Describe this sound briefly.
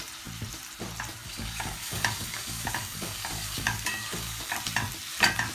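Sliced sucuk sizzling in hot oil with onions, garlic and green peppers in a stainless steel pan, stirred with a plastic spoon that scrapes across the pan.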